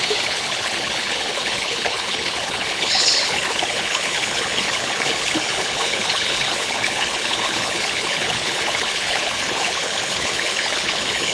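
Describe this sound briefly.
Small, shallow stream of water running steadily over rocks, a continuous trickling flow.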